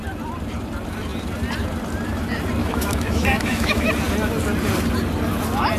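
A farm machine's engine running steadily and growing louder, with people's voices and short chirps over it.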